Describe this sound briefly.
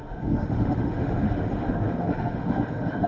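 Scuba diver breathing through a regulator underwater: three short hissing inhalations and, between them, two longer low rushes of exhaled bubbles.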